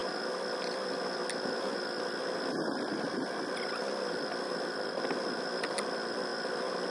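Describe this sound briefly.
Small boat motor running steadily with a buzzing hum that sounds like a fly.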